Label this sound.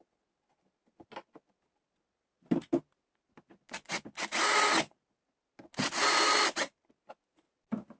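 drill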